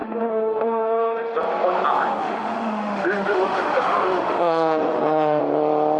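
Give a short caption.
Hillclimb race cars passing one after another at full throttle.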